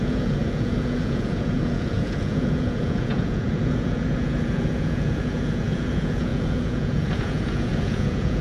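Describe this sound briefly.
Takeuchi TB1140 excavator's diesel engine running steadily as the machine digs and spreads gravel.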